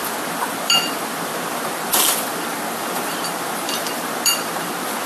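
Sun conure bathing in a ceramic water bowl: a few faint clinks against the bowl, two of them ringing briefly, and a short splash about halfway through.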